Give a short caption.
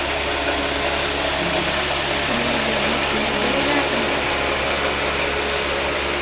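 Electric pedestal fan running: a steady motor hum under an even rush of air.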